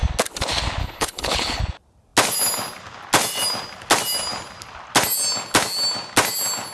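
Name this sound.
gunshots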